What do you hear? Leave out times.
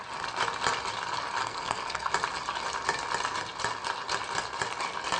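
Bar spoon stirring ice cubes in a glass mixing glass.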